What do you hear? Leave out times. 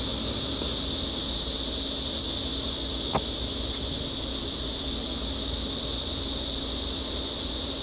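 Steady high hiss that swells and fades slowly, over a faint low hum.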